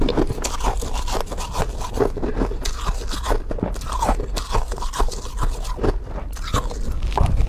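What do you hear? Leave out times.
Close-up crunching and chewing of mouthfuls of freezer frost: a dense, steady run of crisp crunches.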